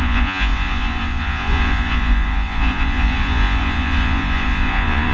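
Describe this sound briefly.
A vehicle's engine running steadily while riding over rough pasture.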